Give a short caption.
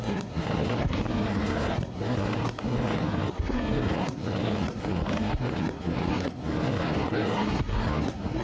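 Aerial firework shells bursting in quick succession, bang after bang with no pause, over a steady crackle.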